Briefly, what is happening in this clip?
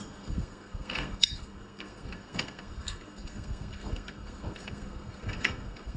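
Metal spoon and fork clicking and scraping on a ceramic plate of rice, with chewing and mouth sounds of eating; a steady low hum runs underneath.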